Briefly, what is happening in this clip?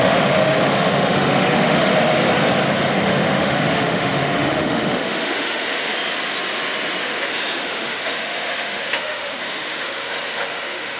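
Case IH Steiger Quadtrac tractor's 620 hp diesel engine running steadily under heavy load, pulling a deep ripper through drought-hardened ground, with rubber-track and tillage noise.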